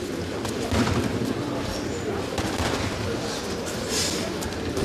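Three sharp slaps of boxing gloves landing, one about a second in and two close together near three seconds, over a steady crowd murmur.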